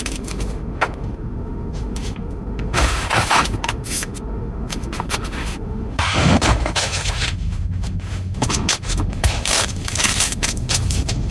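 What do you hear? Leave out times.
Steady low hum inside a car cabin under scattered clicks, crackles and scrapes of hands handling food, with denser bursts several times.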